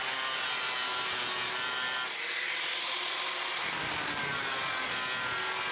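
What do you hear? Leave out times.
Electric angle grinder with an abrasive cut-off disc cutting steel plate.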